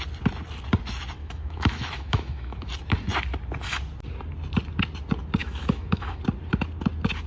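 A basketball being dribbled hard on an outdoor asphalt court, with the players' quick footsteps and shoe scuffs: a fast, irregular run of sharp bounces and taps, the loudest two about one and a half and three seconds in.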